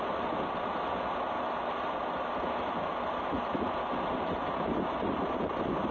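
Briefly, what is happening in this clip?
An engine idling steadily and loudly, an even drone that does not change.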